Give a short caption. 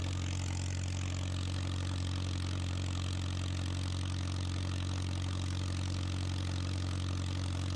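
McCormick-Deering Super M tractor's four-cylinder gasoline engine running steadily as the tractor travels down the road at an even pace, heard close to its upright exhaust stack.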